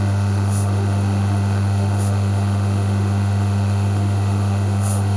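Brierley drill grinder's electric motor running with a steady hum while its grinding wheel touches the point of a small twist drill, taking a little more off the cutting face. A short high hiss comes about every second and a half.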